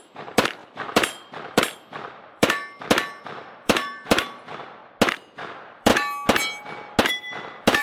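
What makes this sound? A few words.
pistol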